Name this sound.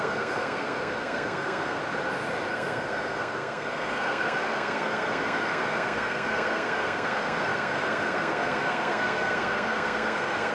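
machine drone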